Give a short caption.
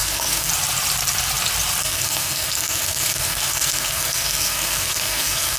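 Chicken kofta patties sizzling and crackling as they shallow-fry in a little hot oil in a wok.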